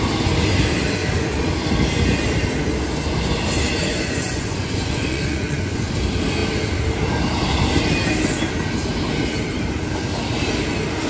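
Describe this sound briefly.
Double-stack intermodal freight train passing: a steady, loud rumble and clatter of the container well cars' wheels on the rails.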